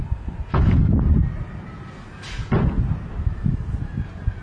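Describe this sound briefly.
Fireworks exploding: a string of sudden booms with rumbling tails.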